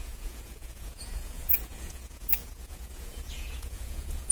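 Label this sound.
marmoset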